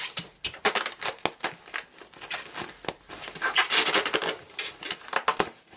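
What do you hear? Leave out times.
Model box packaging being handled: irregular rustling and crinkling with many sharp clicks and taps.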